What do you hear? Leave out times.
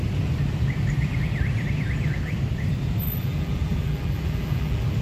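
Dense road traffic of scooter-type motorcycles and cars passing close by, a steady low engine rumble.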